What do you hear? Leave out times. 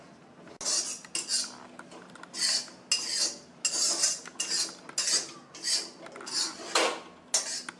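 Metal spatula scraping and knocking against an iron kadhai as grated cashew is stirred in it. A few scattered knocks come first.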